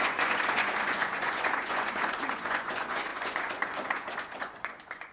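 Applause from a small group of people clapping, fading away toward the end.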